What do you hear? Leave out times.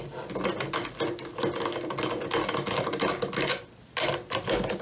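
A Crimson Trace Railmaster laser being unclamped and taken off a Ruger PC Carbine's handguard rail: hard plastic and metal clicking, tapping and scraping. A few single clicks come first.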